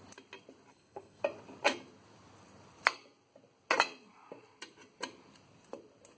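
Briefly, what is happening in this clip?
Irregular metal clicks and clinks of drum-brake shoes and return springs being handled and seated on a brake backplate.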